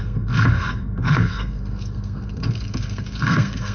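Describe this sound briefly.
Kitchen work.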